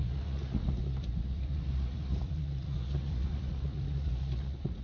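Chevrolet 2500HD's Duramax V8 diesel engine running as the pickup creeps slowly forward, a steady low rumble heard from inside the cab.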